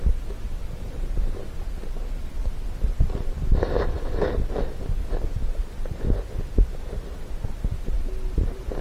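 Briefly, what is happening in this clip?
Underwater sound picked up by a submerged camera: a low, steady rumble of moving water with scattered small clicks and knocks.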